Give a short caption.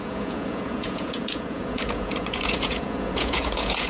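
Handling clicks and taps as a gas regulator is taken out of its cardboard box and brought to a gas bottle's valve.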